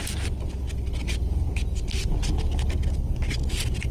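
Light, irregular rustling and crinkling of hands rolling and folding a green strip into a small seedling cup, over a faint steady low hum.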